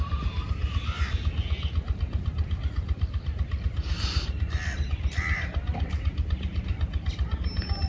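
Low, rapidly pulsing machine running, with crows cawing several times over it.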